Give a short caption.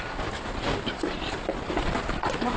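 Scattered light knocks and taps at an irregular pace.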